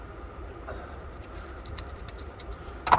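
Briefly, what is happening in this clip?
Small metal clicks and taps of a screwdriver and locking pliers against the lock parts of an antique percussion pistol.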